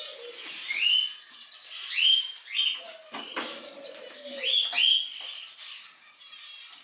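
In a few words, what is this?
cockatiel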